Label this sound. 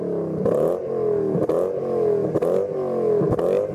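car exhaust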